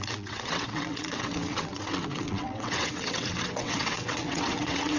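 Thin plastic shipping mailer bag crinkling as it is handled and opened, a steady run of small crackles.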